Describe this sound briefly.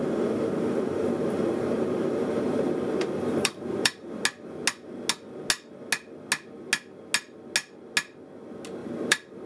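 Hand hammer striking hot steel on an anvil over a hardy cut-off tool.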